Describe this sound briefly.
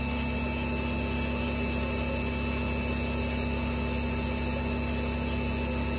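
CNC milling machine cutting a metal connecting rod under coolant: a steady whine of the spindle and cutter.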